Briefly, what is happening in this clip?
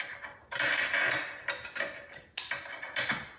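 Metal parts of a bike roof rack being handled and fitted together on a wooden table: irregular clicks, knocks and short scrapes.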